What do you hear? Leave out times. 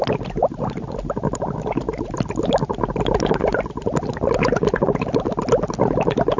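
Water boiling.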